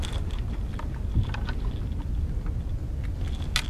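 Scattered small clicks and light knocks of gear being handled in a boat, over a low steady rumble, with one sharper click near the end.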